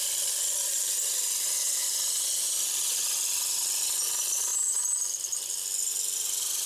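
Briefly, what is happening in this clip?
A Veritas 3/8-inch dowel maker cutting a square wooden blank into a round dowel as the blank spins on a wood lathe.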